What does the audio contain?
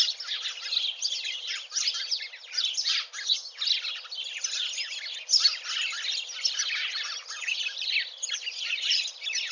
Sound effects > Animals
flock of sparrows 1
Flock of sparrows chirping. Location: Poland Time: November 2025 Recorder: Zoom H6 - SGH-6 Shotgun Mic Capsule
flock, tweeting, birds, chirping, sparrow